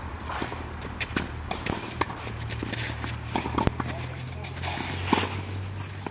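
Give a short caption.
Tennis ball knocks on a clay court.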